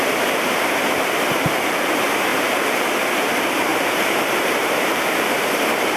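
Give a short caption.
Wildcat River in flood pouring over Jackson Falls: a steady, loud rush of white water, swollen by 6–12 inches of storm rain.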